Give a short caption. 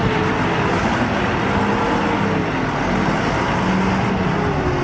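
Forklift engine running steadily.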